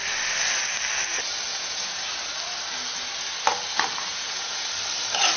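Chopped ridge gourd sizzling steadily in a metal kadai, cooking down with oil and a little water. About three and a half seconds in, the ladle knocks twice against the pan.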